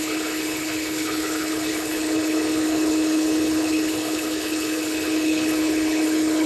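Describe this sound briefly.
4-axis CNC wood router spindle running steadily at a high pitch while a tapered carving bit cuts into a block of wood.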